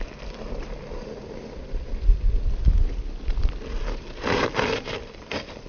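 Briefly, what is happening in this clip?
Mountain bike riding over a rough trail: tyre noise and the bike rattling over the ground, with wind rumbling on the microphone.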